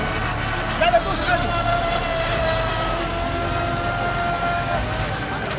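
Electric RC racing boat's motor whining at one steady high pitch as the boat runs at speed, with a short upward blip about half a second in; the whine stops about four and a half seconds in.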